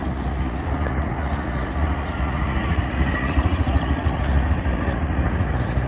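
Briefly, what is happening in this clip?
Motorcycle engine running at low speed as the bike weaves slowly through a cone course.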